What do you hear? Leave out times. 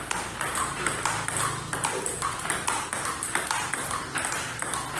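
Table tennis rally.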